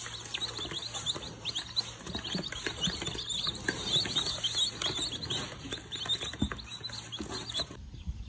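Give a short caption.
A brood of about two dozen young domestic chicks peeping all together, a dense stream of overlapping high peeps.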